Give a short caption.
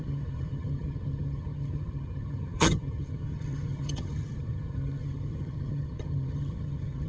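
Steady low rumble of a car heard from inside the cabin as the car moves slowly.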